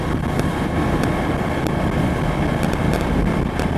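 Engine of a small road vehicle running steadily while travelling along a road, with wind rushing over the microphone.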